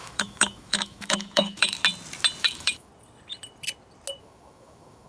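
Glass light bulb's metal screw base knocked repeatedly against a birch log: about a dozen sharp glassy clinks, roughly four a second, as the base is broken open to hollow out the bulb. After a pause come two faint clinks as the glass inner stem is drawn out.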